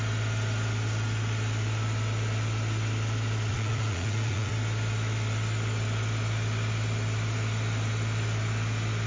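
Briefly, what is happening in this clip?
IHC 353 tractor's diesel engine running at a steady, unchanging pace while the tractor drives along the road, heard loud from the driver's seat.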